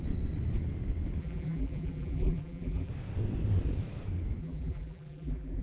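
Model aircraft's motor whining high above heavy wind buffeting on the onboard camera's microphone; the whine climbs in pitch toward the middle, drops back and fades out near the end.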